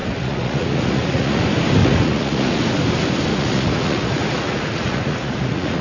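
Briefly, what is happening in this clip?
Heavy ocean surf.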